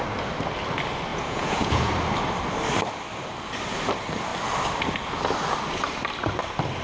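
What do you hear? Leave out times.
Ice hockey skates scraping and carving across the ice, with frequent sharp clacks of sticks and puck.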